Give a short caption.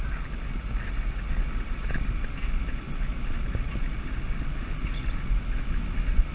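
Vehicle driving along a bumpy dirt track, heard from a camera on its bonnet.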